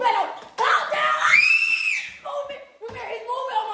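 A person's high-pitched scream, held for about a second, between bursts of excited, shouted speech.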